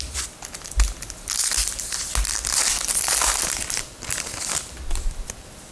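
Foil wrapper of a 2011-12 Panini Contenders hockey card pack being torn open and crinkled, loudest in the middle, with a few light clicks of handling before and after.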